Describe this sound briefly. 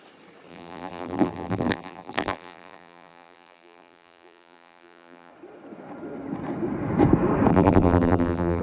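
Mountain bike rolling down a rough, muddy trail: a rushing of tyres and wind with sharp rattling clicks from the bike, fading as it slows and stops.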